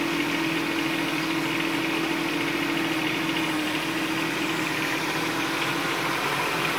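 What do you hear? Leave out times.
Bobcat 418 mini excavator's small diesel engine running steadily while the arm digs and swings, with no change in engine speed.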